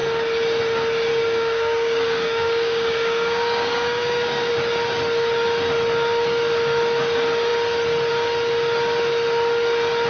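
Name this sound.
hand mixer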